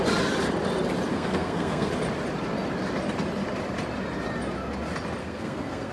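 Puffing Billy narrow-gauge steam train rolling across a timber trestle bridge: steady wheel and carriage noise on the rails, slowly fading as the train passes.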